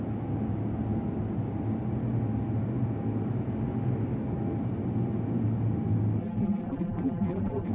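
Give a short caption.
A machine running steadily: a constant low drone with a steady higher-pitched hum over it, unchanging throughout.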